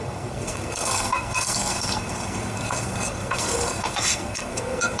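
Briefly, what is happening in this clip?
A metal spoon scraping and tapping against a glass bowl as chocolate cookie crumbs are shaken out into small metal springform pans, with scattered sharp clinks, two of them much louder than the rest.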